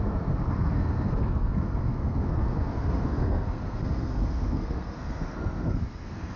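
Road noise of a car driving on a highway: a steady low rumble of tyres and traffic that grows quieter about five and a half seconds in.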